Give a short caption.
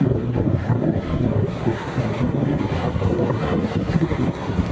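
Motorcycle riding along: steady engine and road noise mixed with wind buffeting the microphone.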